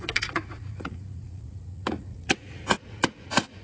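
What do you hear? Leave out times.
Pry bar being tapped to work the tight plastic gear-change cable bushings out of their bracket on a Citroen C4 gearbox.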